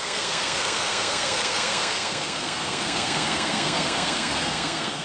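Small waterfall in a woodland creek, water pouring over rocks in a steady rush. It cuts off suddenly near the end.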